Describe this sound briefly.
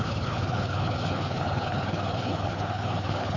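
Swaraj Code mini tractor's diesel engine running steadily at constant speed while it pulls a rotary tiller through the soil.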